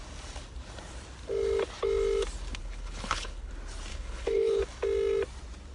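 Telephone ringback tone heard through a phone's loudspeaker: two double rings, each a pair of short steady buzzing tones, the British-style ring cadence of an outgoing call waiting to be answered.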